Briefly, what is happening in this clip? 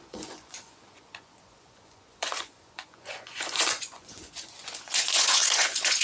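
Plastic packaging crinkling as it is handled. Short scattered rustles first.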